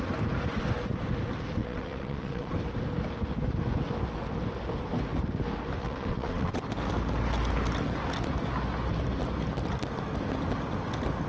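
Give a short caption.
Wind rushing over the microphone of a camera riding on a moving bicycle, mixed with tyre and road rumble and small rattles.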